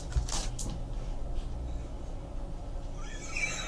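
A few light clicks from a hard plastic card holder being handled and turned over in the hands, with faint scattered ticks. Near the end comes a short breathy laugh.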